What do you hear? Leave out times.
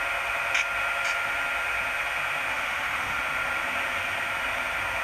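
Model diesel switcher locomotive running slowly with a train of hopper cars on a model railway: a steady whirring hiss from the model's running gear on the track.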